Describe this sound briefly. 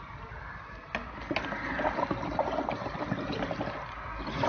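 Butane gas can discharging under soapy water in a plastic bucket, bubbling the gas through to build up foam.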